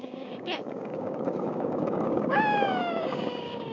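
Small hard wheels rolling over asphalt, a steady rumble that grows louder toward the middle and then eases a little. A long drawn-out voice sound falls slowly in pitch from a little past halfway.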